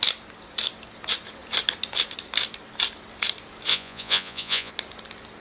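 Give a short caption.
Black pepper grinder being turned over the food.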